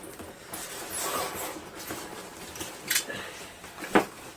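Packing being handled: scratchy rustling of polystyrene packing peanuts and plastic wrapping. A few sharp clicks or knocks come through, the loudest about three and a half seconds in.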